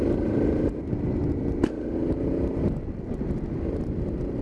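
Motorcycle engine running at steady road speed, heard from the rider's seat over a low road rumble. There is a short click about two seconds in.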